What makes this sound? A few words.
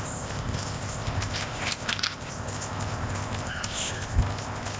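iguana eating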